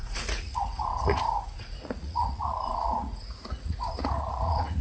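An animal calling faintly over and over, about once every second and a half, each call a short note followed by a longer one.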